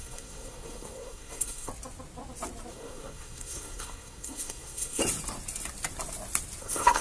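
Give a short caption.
Hens pecking food from a metal bowl, their beaks tapping against it in short sharp clicks, with a few soft low clucks.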